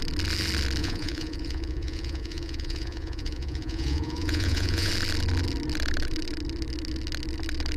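Motorcycle engine running at low revs as the bike rolls slowly, with a steady low hum that swells briefly about four and a half and five and a half seconds in.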